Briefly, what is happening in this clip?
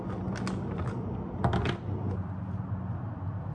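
Kitchen food-prep handling sounds: plastic bags rustling and crinkling, with scattered sharp clicks and knocks of items being set down.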